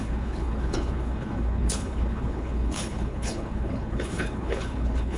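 Crisp deep-fried puri being torn apart by hand and eaten, giving a few short, scattered crackles and clicks over a low steady hum.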